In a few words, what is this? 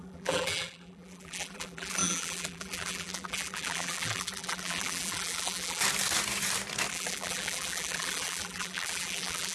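paper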